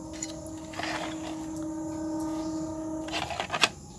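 Steady electrical hum from the powered CRT TV chassis under test, cutting off about three and a half seconds in. A few sharp clicks follow just after, the loudest near the end.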